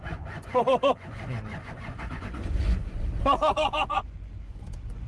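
Men laughing loudly in two bursts, a short one about half a second in and a longer run of rapid 'ha-ha' pulses near the middle, over the low, steady idle of the truck's engine in the cabin.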